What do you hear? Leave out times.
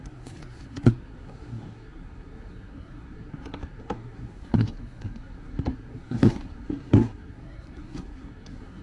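Irregular clicks and knocks as a small self-tapping screw, a screwdriver and a stainless-steel electric kettle are handled on a table, over a steady low hum.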